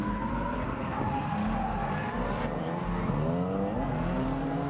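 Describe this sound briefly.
Drift cars sliding at speed: engines repeatedly revving up and falling back, over the constant skidding screech of their rear tyres.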